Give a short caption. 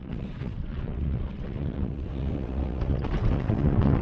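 Wind buffeting the microphone of a helmet-mounted camera over the continuous clatter and rattle of a mountain bike and its tyres on a rough trail descent.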